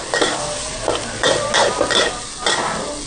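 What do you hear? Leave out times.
Metal spatula striking and scraping a wok in many quick, uneven strokes while fried rice sizzles in hot oil.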